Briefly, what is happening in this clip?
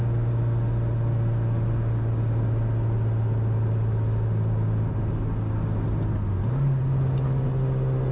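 Acura RSX's swapped-in 2006 Type S 2.0-litre four-cylinder engine droning steadily at highway cruise, heard from inside the cabin over road noise.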